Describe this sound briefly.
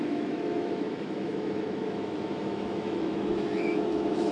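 Jacobsen Fairway 305 ride-on reel mower running.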